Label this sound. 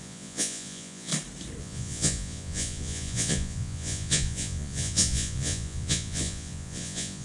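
weed cutting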